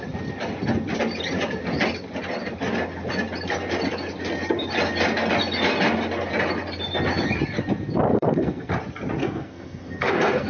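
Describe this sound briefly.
Komatsu PC220 hydraulic excavator running at work, its diesel engine humming steadily under irregular knocks and clatters of the steel bucket moving rocks for a rockfill.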